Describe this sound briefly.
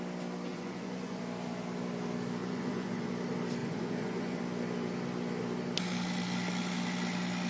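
40-watt laser cutter running a test engrave, with its blower and pumps going: a steady electrical hum made of several even tones.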